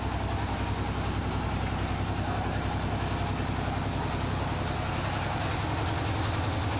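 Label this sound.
engine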